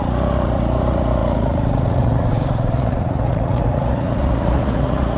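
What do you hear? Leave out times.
Motorcycle engine running with a steady low hum while the bike rides down a gravel track, over a continuous rumble of road and wind noise.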